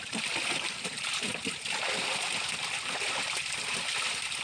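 Live fish thrashing in a gathered net in shallow water, a continuous spattering and slapping of splashes, loudest about two seconds in.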